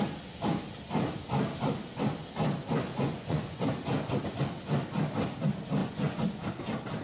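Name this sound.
steam locomotive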